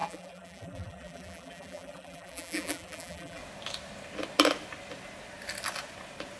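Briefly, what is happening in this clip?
Close-up eating sounds.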